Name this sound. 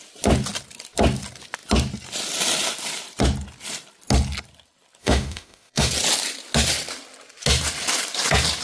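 wood chopping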